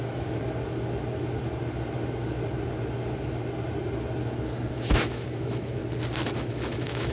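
Steady low hum, with one sharp click about four and a half seconds in and a few soft crackles near the end.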